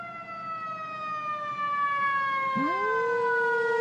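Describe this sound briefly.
Fire truck siren wailing, its pitch falling slowly and growing louder as it approaches.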